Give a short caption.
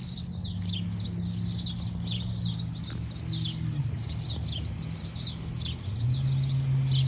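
Small birds chirping continuously in quick, high, falling notes.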